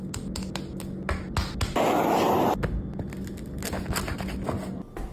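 Sandwich being assembled and cut on a wooden board: a run of short taps and clicks as fillings land, a loud crunchy rasp of just under a second about two seconds in, then light crackling of the bread crust as a chef's knife presses down through the roll.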